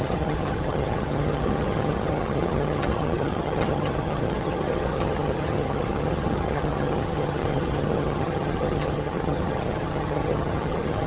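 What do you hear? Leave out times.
Cabin noise inside a Boeing 747-400 taxiing after landing: a steady low rumble from the idling engines and the rolling airframe, with a few faint clicks.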